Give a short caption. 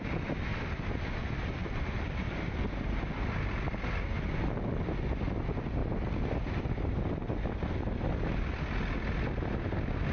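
Dump truck driving along a road, heard from its open cargo bed: a steady, loud mix of engine and road noise.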